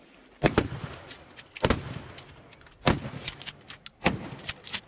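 Mossberg 500 12-gauge pump shotgun firing into a wooden breaching door: four loud shots about a second apart, with the metal clack of the pump being worked between them.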